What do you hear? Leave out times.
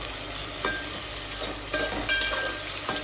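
Sliced onions, chopped tomatoes and green chillies frying in hot oil in a metal pot, sizzling steadily while a slotted metal spatula stirs them, with scattered clicks and scrapes of the spatula against the pot.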